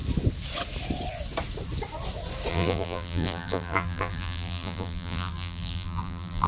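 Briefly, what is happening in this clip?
Chickens clucking in the background.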